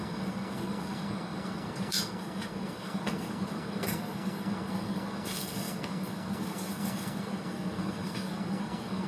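Kitchen sounds around a stockpot heating on a gas burner: a steady low hum with scattered light knocks and clicks, and one sharp metallic clink about two seconds in.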